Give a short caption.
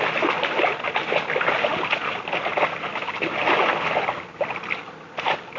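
Water splashing and burbling in a shallow, running river as a dog wades through it, swelling and fading in uneven stretches.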